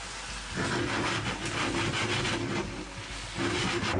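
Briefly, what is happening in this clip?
Thick koottu curry being stirred and mashed in a pan: the utensil scrapes against the pan in quick, rapid strokes. The strokes come in bursts with short pauses between them.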